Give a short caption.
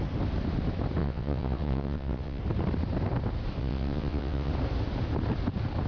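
Heavy wind buffeting the microphone of an action camera on a moving motorcycle: a loud, steady rush with constant flutter, strongest in the low end.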